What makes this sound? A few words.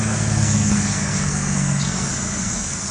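truck engine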